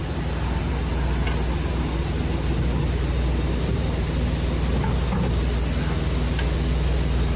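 Heavy-truck diesel engine idling steadily, with a couple of faint clicks partway through.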